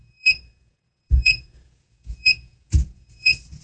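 Carbon dioxide meter's alarm beeping, four short high beeps one second apart, with a few soft low bumps between them. The alarm signals a carbon dioxide reading above its danger threshold, over 6,000 ppm, from the air trapped inside an N95 mask.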